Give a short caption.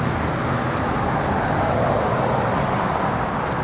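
Steady road traffic on a multi-lane street, cars passing close by.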